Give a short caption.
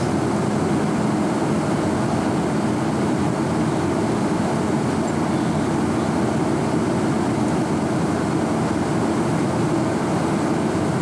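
Steady cabin noise of a Boeing 747 airliner in flight: the even rush of airflow and the jet engines' hum heard from inside the cabin, unchanging throughout.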